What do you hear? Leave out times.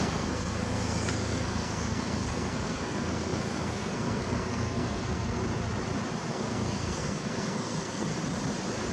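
Diesel self-loader trucks hauling excavators on a road.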